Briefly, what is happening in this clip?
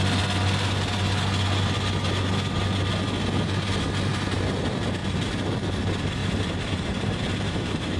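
Large farm tractor's diesel engine running steadily under load as it pulls a tillage implement through the soil, a low, even hum that does not change.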